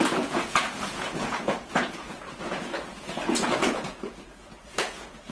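Hovawart dogs growling and scuffling in a rough tussle, with short sharp bursts of noise, as the mother disciplines a puppy.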